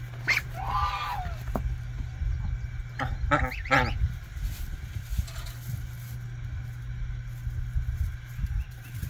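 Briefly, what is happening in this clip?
Broody white domestic goose on her nest giving short, soft honking calls in little runs.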